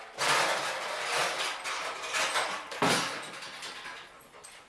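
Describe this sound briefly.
A dog moving about a workshop.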